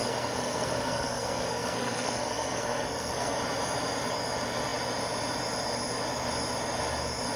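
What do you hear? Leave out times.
Handheld gas torch burning with a steady rushing noise as it dries a clay lid turning on a pottery wheel, with a low steady hum from the running wheel.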